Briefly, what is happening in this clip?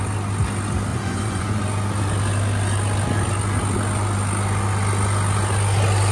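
Swaraj 855 tractor's three-cylinder diesel engine running steadily at about 1800 rpm under load, pulling a disc harrow.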